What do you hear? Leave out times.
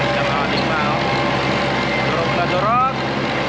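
Compact farm tractor engine running steadily under load while its rear rotary tiller churns dry field soil.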